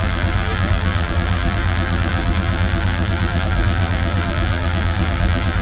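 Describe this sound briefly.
Small farm tractor's engine running steadily at low revs with an even, fast chug.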